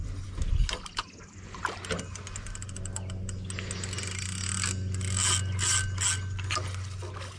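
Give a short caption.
Fishing reel ratcheting and clicking in irregular runs over a steady low hum.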